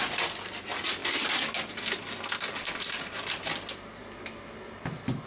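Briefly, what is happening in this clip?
Sheet of baking parchment rustling and crinkling as it is handled and peeled away from a layer of butter on dough, in quick irregular crackles.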